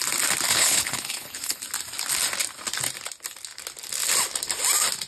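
Clear plastic film wrap crinkling and rustling as hands pull it open around a boxed canvas kit. The rustling is loudest in the first second or so and swells again about four to five seconds in.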